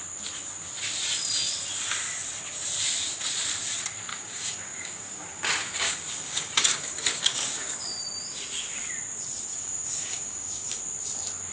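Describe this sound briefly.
Newspaper sheets rustling and crinkling in short, irregular bursts as they are handled and pressed along a door frame to mask it, over a steady high-pitched whine.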